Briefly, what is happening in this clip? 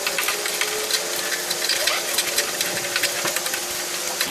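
Irregular small crackles and clicks of black electrical tape and wires being handled while a soldered wire splice is taped up and tucked away, over a faint steady hiss.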